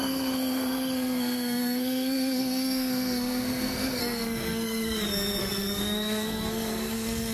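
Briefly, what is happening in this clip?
Brushless motors and propellers of a TBS Discovery Pro quadcopter (TBS 1000KV motors) whining steadily in flight, heard from the onboard camera.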